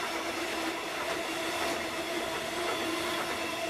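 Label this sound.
freight train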